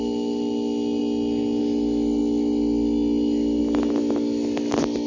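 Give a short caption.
Steady electrical mains hum from the powered-up can crusher rig, a stack of even tones.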